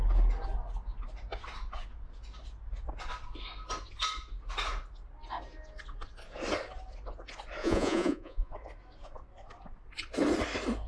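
Close-miked eating of saucy instant noodles: wet chewing and lip smacks, broken by three long slurps in the second half. A steady low hum runs underneath.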